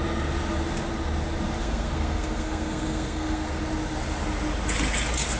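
A steady low rumble, with a faint hum that dies away about three and a half seconds in as the departing Class 158 diesel multiple unit recedes. About four and a half seconds in, road vehicles start over the level crossing, adding tyre hiss and sharp clicks.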